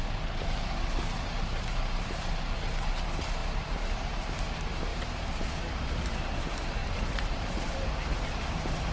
Soundscapes > Urban
Walking through the hall and corridor under the station platforms - Warsaw-East International Railway Station
Tascam DR680 Mk2 and two Audio-Technica U851